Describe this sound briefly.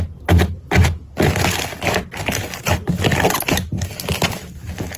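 Hands squeezing, pressing and stretching slime in a glass dish: sticky popping and clicking.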